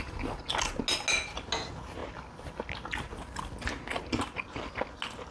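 People eating at a table: chewing and biting food, with scattered clicks and clinks of cutlery on plates, the loudest two clinks close together about one and a half seconds in.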